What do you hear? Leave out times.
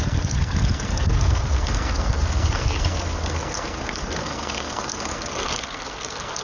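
Water running and trickling.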